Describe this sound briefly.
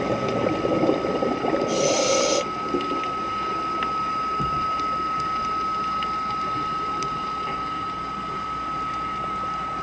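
Scuba diver breathing through a regulator underwater.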